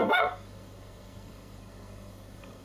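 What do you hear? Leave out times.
Toy poodle barking.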